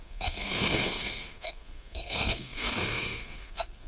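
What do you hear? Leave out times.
A metal knife blade slicing down through packed kinetic sand again and again.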